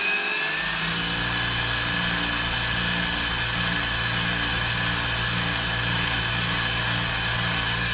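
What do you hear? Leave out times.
RC car's stock brushless motor and drivetrain run up under throttle.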